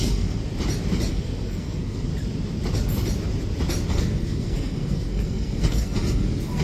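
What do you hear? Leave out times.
Container freight train hauled by a Class 66 diesel locomotive rolling past at low speed: a steady low rumble with wheels clicking and clattering over points and rail joints.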